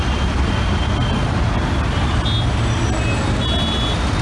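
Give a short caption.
Dense, slow city road traffic: a steady rumble of car, auto-rickshaw and motorbike engines and tyres. Short, high vehicle horn beeps sound several times over it.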